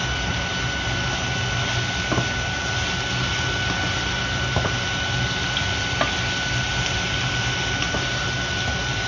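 Sliced onions and peppers cooking in a frying pan, a steady sizzle over a constant low hum, with a few light knocks of a wooden spatula against the pan.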